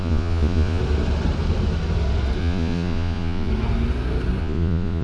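Porsche 918 Spyder's V8 engine running steadily, a deep, even exhaust rumble.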